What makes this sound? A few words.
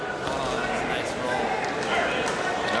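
whistle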